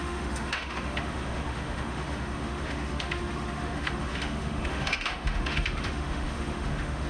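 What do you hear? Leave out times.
Wort draining from a lifted mesh grain basket and splashing back into a Clawhammer Supply brew-in-a-bag kettle, a steady pouring over a low hum. Occasional metal clunks as the basket is handled on the kettle rim.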